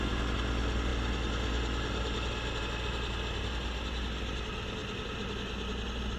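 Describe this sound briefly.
Kubota B2650 compact tractor's three-cylinder diesel engine running steadily, driving a front-mounted snowblower that is throwing snow.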